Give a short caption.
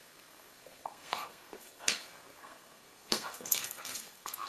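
A corgi and a poodle play-fighting: irregular bursts of dog play noises and scuffling, with claws clicking on a hardwood floor. The bursts come in clusters.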